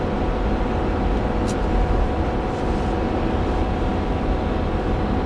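Steady drone of a heavy-duty diesel pickup's engine working hard up a steep grade with 30,000 lbs in tow, heard inside the cab with road rumble underneath. Much of the noise is the engine cooling fan running, which the driver says is the case most of the time.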